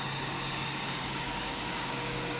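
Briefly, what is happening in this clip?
Spray-extraction vacuum running steadily: a constant motor whine over rushing suction air.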